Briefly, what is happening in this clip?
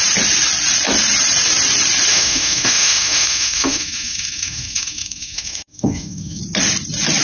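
Egg noodles sizzling as they dry-fry in a lightly oiled pan, with a wooden spatula scraping and tossing them in repeated strokes. The noodles are being toasted this way until cooked through.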